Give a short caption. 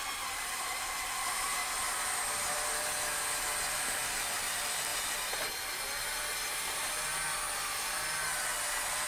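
Electric motors of a LEGO Technic 42100 Liebherr R9800 excavator model whirring together with gear noise as one-touch control drives several of them at once, moving the boom and bucket. The whir changes pitch a few times.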